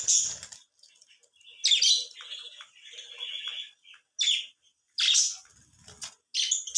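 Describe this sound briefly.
A group of budgerigars chirping and warbling in fast, dense chatter.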